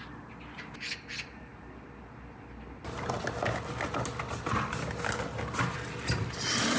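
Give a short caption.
Dishwashing at a stainless steel kitchen sink.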